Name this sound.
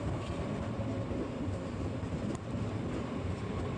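train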